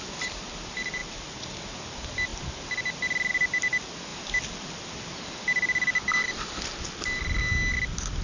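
Metal detector giving short, irregular beeps of one high tone as it passes over a metal target in the dug soil. Rustling and scraping of digging in soil and leaves, loudest near the end.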